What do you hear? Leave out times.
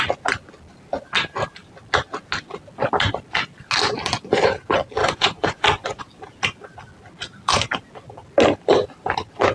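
Close-miked mouth sounds of a person chewing a mouthful of prawn curry and rice: many quick, irregular crisp clicks coming in bursts, with short pauses between.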